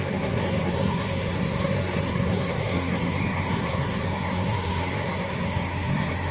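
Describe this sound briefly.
Kubota DC-105X combine harvester's diesel engine running steadily as the machine harvests rice.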